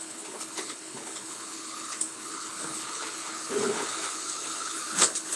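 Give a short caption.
Robot vacuum running: a steady motor hum with a constant tone and a high whine, broken by irregular clicks and knocks.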